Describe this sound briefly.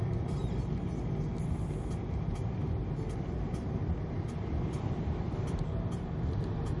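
Steady low rumble of a road vehicle driving along, heard from on board.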